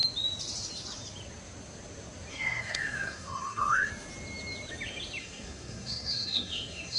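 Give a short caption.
Laughingthrushes calling.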